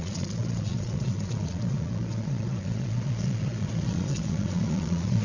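Steady low engine rumble with a faint steady hum, like a motor vehicle running nearby.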